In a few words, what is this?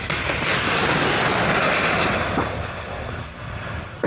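sled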